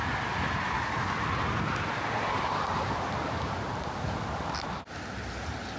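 Strong wind buffeting the microphone with street traffic behind it; a car's tyre noise swells as it passes about one and a half to two and a half seconds in.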